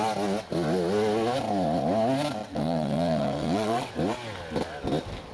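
Enduro dirt bike engine revving hard under load on a steep hill climb, the revs rising and falling again and again with the throttle. It weakens about three and a half seconds in and dies away around four and a half seconds in as the bike goes down.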